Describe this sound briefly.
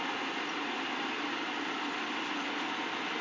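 Steady mechanical hum and hiss.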